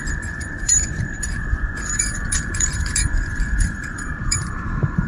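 Small metallic clinks and clicks of fishing tackle (lure, hooks and line hardware) being handled while rigging a line, one sharper click about half a second in. A steady high background drone runs under them.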